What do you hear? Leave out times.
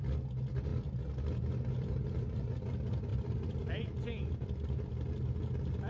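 Engines of small-tire drag cars idling at the starting line: a loud, steady low rumble.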